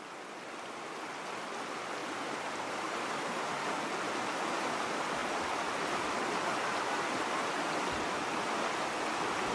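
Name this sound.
river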